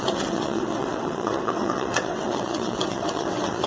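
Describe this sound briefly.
Wire balloon whisk beating runny egg-and-sour-cream cake batter by hand in a ceramic bowl: a steady, fast clicking of the tines against the bowl.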